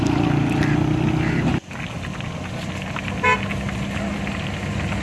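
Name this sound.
frying fish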